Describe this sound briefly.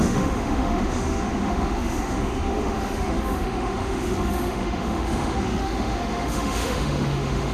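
Docklands Light Railway train running, heard from the front of the car: steady rumble of wheels on rail.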